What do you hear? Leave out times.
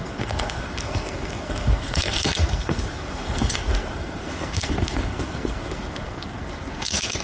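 Soft rustling and crinkling as a kitten pounces on and bites at a string toy on a duvet, in a few short bursts.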